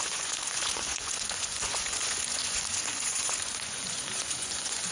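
Skewered meat and garlic cloves sizzling on foil over a grill: a steady hiss dotted with many small pops and crackles.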